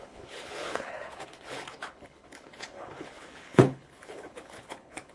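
Cardboard packaging being handled: a rolled item slid back into a long cardboard box, with rustling and small clicks and one sharp knock about four seconds in.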